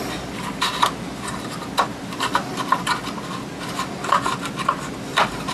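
Scattered light clicks and knocks, with some rubbing, as parts of an IWI X95 rifle are handled during disassembly, about a dozen irregular taps.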